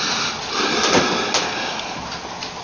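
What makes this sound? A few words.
breathing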